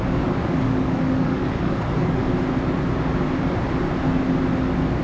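Taiwan Railway EMU1200 electric multiple unit standing at the platform, its onboard equipment humming steadily with a couple of held low tones.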